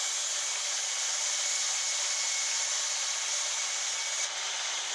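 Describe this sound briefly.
Sawmill band saw ripping a long wooden plank as it is fed through the blade.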